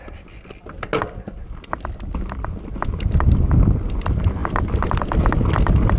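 Mountain bike rolling down a loose, rocky trail: tyres crunching over stones and the bike rattling with many sharp clicks and knocks, one loud knock about a second in. A low rumble builds and the clicks come thicker and louder as it picks up speed.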